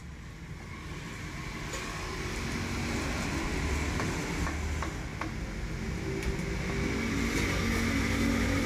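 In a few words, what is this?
vehicle engine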